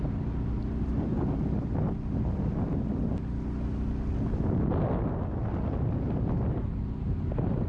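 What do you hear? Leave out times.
Boat's outboard motor running steadily underway, with wind buffeting the microphone.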